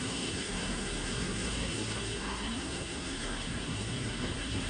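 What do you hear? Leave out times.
Hornby 00-gauge Smokey Joe model locomotive running on track with the breakdown crane wagons in tow: a steady whirr of its small electric motor and the rattle of wheels rolling on the rails, starting abruptly and holding an even level.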